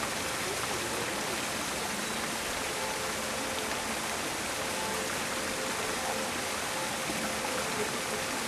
Eremitage, Bayreuth, Deutschland - grosses Basin
grosses Basin, all fountains working